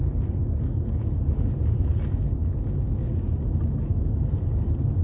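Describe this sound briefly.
Steady low rumble of a car driving, heard from inside the cabin: road and engine noise, with a few faint clicks.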